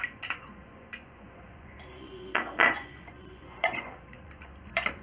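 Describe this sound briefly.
Steel spoon clinking and tapping against glass bowls at irregular intervals while yoghurt is spooned onto raw chicken and stirred in with the spoon.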